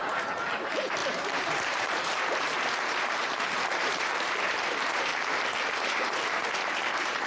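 Studio audience applauding, a dense steady clapping with some laughter mixed in at the start.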